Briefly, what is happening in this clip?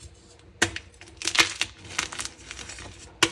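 Dyed gym-chalk blocks crushed and crumbled by hand: many irregular, crisp crunches and crackles as the blocks break into crumbs and powder.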